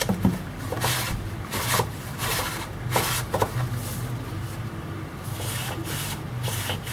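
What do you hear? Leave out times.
Hands handling a cardboard board book, turning its thick pages, making irregular clicks, taps and rustles over a low steady hum.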